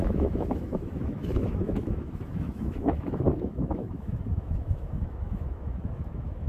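Wind buffeting the microphone: a gusty, low rumbling noise, strongest in the first half and easing off toward the end.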